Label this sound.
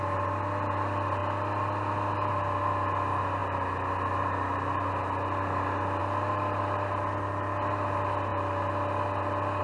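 snowmobile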